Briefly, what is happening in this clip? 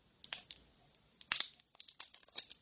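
Child-resistant dropper cap twisted open on a small glass e-liquid bottle.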